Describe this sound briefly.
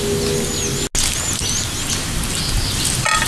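Outdoor ambience with repeated high chirps over a low steady hum. After a brief cut, light clicks and knocks of a knife, chopping board and bowls being handled, some with a short ringing clink.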